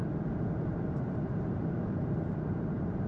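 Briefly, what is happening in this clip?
Steady cabin noise inside a Boeing 737-800 in flight, from a window seat beside the wing: the CFM56-7B jet engines and the air rushing past the fuselage make an even, unchanging rush, heaviest in the low range.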